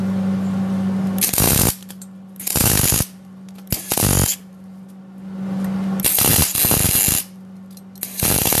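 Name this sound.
welder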